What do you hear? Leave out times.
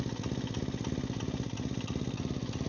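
Kinetic scooter's single-cylinder engine running steadily at a raised idle, its slow-running set high to keep it going after a cold start.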